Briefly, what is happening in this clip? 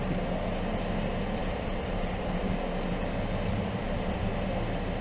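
Diesel engine of heavy construction machinery running steadily at a constant low hum while a 12-tonne pump shaft hangs from it and is lowered.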